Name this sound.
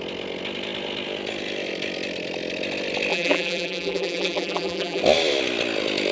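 chainsaw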